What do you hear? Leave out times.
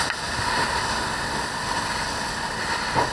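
Fire hose nozzle spraying water onto a burning car.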